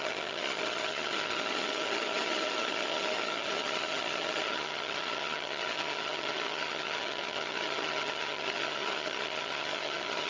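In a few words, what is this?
grinder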